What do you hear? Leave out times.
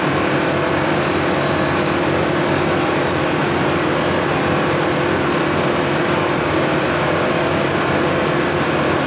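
Caterpillar tracked hydraulic excavators at work, their diesel engines running as a steady drone under load while they dig and slew.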